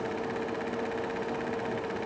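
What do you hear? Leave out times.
Film projector running: a steady motor hum with the even whirr and clatter of the film mechanism.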